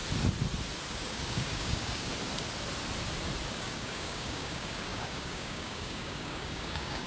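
Wind blowing across the camera microphone: a steady rushing hiss with uneven low rumbling buffets.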